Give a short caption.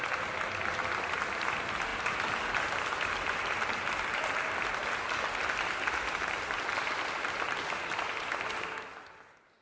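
An audience clapping in steady applause.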